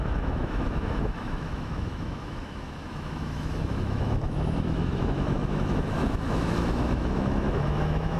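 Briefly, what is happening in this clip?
Audi A3 2.0 TDI four-cylinder turbodiesel with a Stage 1 remap and sport exhaust, heard right at the tailpipes while driving.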